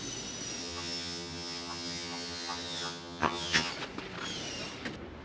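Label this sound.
tennis ball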